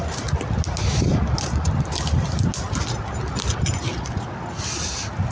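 Footsteps crunching through dry twigs and leaf litter, with small sticks snapping underfoot and a louder crack about a second in.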